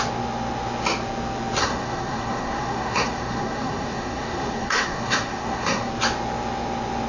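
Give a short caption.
Irregular sharp clicks from the Drake L-4B linear amplifier's front-panel controls being worked by hand, the rotary meter-selector switch among them, over a steady faint hum with a thin high tone.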